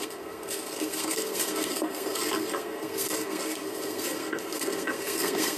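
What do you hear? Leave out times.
Spatula scraping and clicking against the inside of an aluminium pressure cooker while stirring salt and turmeric into hot oil.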